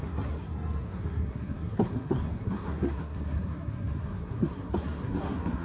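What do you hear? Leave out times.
CSX freight train of hopper and tank cars rolling slowly past: a steady low rumble with frequent irregular clacks and knocks from the wheels on the rails.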